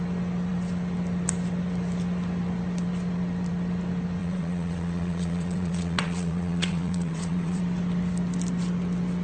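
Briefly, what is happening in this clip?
A steady low hum that does not change, with a few faint clicks scattered through it.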